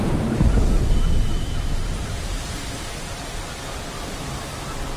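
Heavy ocean surf: a rumbling wash of big breaking waves that swells about a second in, eases off through the middle and builds again near the end.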